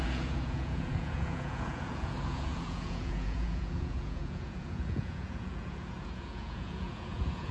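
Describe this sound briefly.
Road traffic passing close by on a city street.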